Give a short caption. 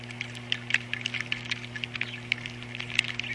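Birds at a feeder keep up steady chirping and chattering over a constant low electrical hum.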